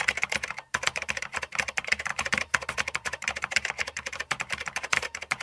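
Computer keyboard typing in a quick run of keystrokes as a terminal command is entered, with a brief pause about half a second in.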